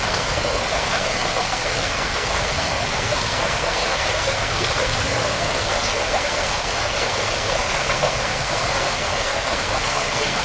Near Gaberje - Under stone birdge on stream Branica. Lom Uši Pro, Mix Pre3 II